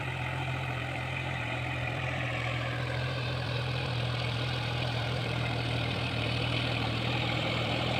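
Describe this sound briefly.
New Holland 4WD tractor's diesel engine running steadily under load while pulling a Shaktimaan rotavator through the soil, with the churning of the rotavator.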